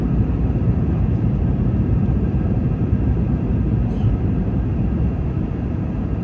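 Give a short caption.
Steady, loud cabin rumble of a Boeing 717 climbing after takeoff, its twin rear-mounted Rolls-Royce BR715 turbofans at high thrust, heard from inside the passenger cabin, with a faint steady whine above the rumble.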